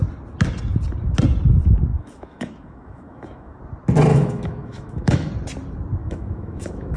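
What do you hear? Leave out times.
A basketball bouncing on a hard outdoor court and striking the hoop during shooting practice: a string of sharp, irregular thuds and bangs, some much louder than others, over a steady low rumble.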